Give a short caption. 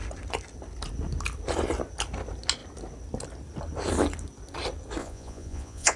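Close-miked eating: a person chewing and biting mouthfuls of rice and mutton curry eaten by hand, with many sharp mouth clicks throughout. A faint steady high-pitched tone runs underneath.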